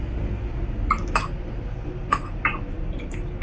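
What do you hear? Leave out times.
Eating at the table: an irregular scatter of short, sharp clicks and smacks from spoon and fork working a ceramic bowl and from chewing.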